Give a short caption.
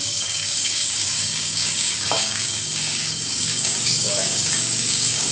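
Young bamboo shoots sizzling as they fry in a wok on a gas stove, with a metal spatula now and then clinking and scraping against the wok.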